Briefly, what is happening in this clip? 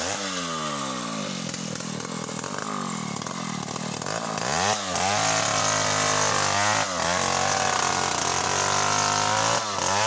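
Stihl chainsaw revving.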